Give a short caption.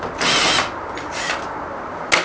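Cordless drill whirring in short bursts overhead as screws are backed out of ceiling fittings.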